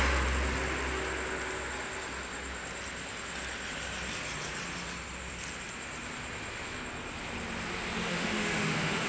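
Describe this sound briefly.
Road traffic passing on the street.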